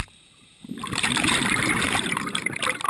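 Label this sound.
scuba bubbles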